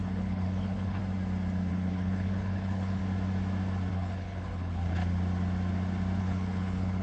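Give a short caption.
Heavy diesel engine of a construction machine running steadily with a low drone.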